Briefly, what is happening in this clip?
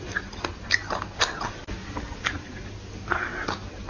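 Close-miked chewing and biting of crisp raw vegetables: a continuous, irregular stream of sharp crunches.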